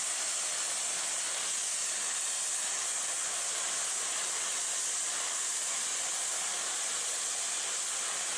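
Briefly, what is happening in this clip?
Safety valves of rebuilt Bulleid West Country class Pacific 34046 Braunton blowing off, a steady, loud hiss of escaping steam: the boiler is at full working pressure and venting the surplus.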